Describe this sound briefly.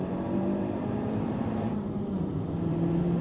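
Honda Civic Type R's turbocharged 2.0-litre four-cylinder engine heard from inside the cabin under hard acceleration on track. The pitch rises through the gears, with upshift breaks.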